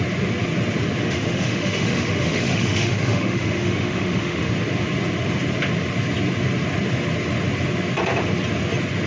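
A steady fan-like hum, with a few light clinks and knocks of plates and utensils being handled on a kitchen counter; the sharpest clink comes a little over seven and a half seconds in.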